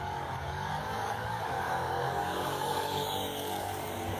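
Two drag-racing cars launching off the start line and accelerating hard down the strip, their engines running at full throttle.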